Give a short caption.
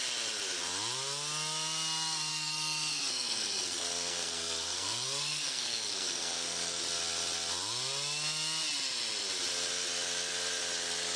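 Tecumseh TC II two-stroke engine on a Power Drill ice auger, freshly fitted with a new carburetor and running on a rich 24:1 mix.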